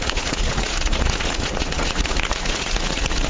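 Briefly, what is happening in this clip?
Rain striking a car's windshield and roof, heard from inside the moving car as a dense, steady patter over the low rumble of tyres on the wet road.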